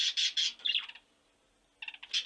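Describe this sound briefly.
Macaws calling: harsh squawks come at irregular intervals.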